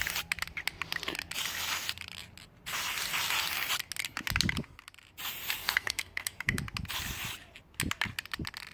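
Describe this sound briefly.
Aerosol can of silver chrome spray paint hissing in short bursts, stopping and starting many times, as a brake caliper is coated.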